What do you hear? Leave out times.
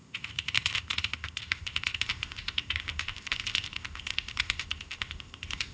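Continuous typing on a gasket-mounted Boop65 65% mechanical keyboard with Gateron Black Ink V2 linear switches and Durock V2 stabilizers, its case filled with poly-fill instead of case foam.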